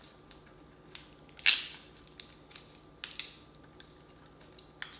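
King crab leg shell being cracked and snapped apart by hand: one sharp crack a little under two seconds in, then a quick pair of smaller snaps and one more near the end, with faint clicks between.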